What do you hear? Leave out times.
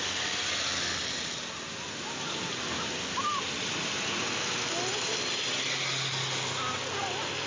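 Motorcycle ride on a rough, muddy road: the engine runs under heavy wind and road noise as trucks pass close by.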